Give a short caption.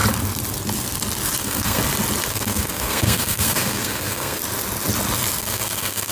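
An omelette sizzling in hot oil in a black frying pan, with steady crackling and now and then the scrape of a wooden spatula working under it and lifting it.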